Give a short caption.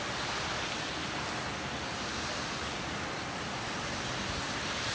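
Steady outdoor background noise, an even hiss with a faint distant hum.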